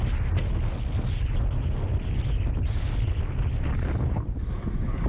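Strong wind buffeting the microphone over the rush and splash of waves along a sailboat's hull as it heels under sail through rough water. A steady, loud mix with a heavy low rumble throughout.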